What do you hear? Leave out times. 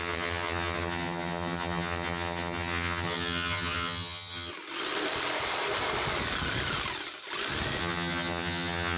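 Electric jigsaw cutting a small wooden board, its motor running steadily with two brief dips.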